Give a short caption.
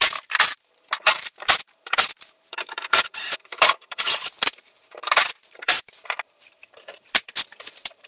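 A run of irregular short knocks and clatters with light metallic clinks as a board is worked loose and taken off a garage stud wall.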